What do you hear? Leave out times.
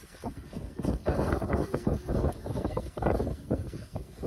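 Wind buffeting the phone microphone in heavy, uneven gusts, with irregular crunches and rustles as the otter is handled in the snow.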